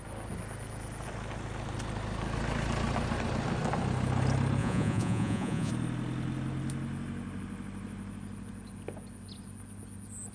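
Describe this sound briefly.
A motor vehicle drives past.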